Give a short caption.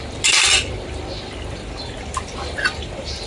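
Steel knives clinking and clattering against the cutting board and other tools as a large carp is cut up.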